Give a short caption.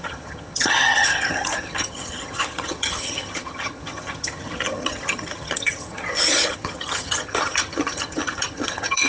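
Close-miked chewing of food, many small irregular mouth clicks.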